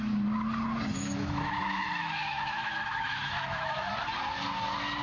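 A car drifting: its engine is held at high revs while the rear tyres squeal continuously through a long slide. The engine pitch sags and then climbs again about three and a half to four and a half seconds in.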